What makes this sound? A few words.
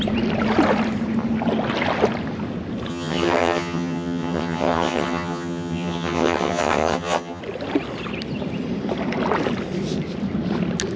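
footsteps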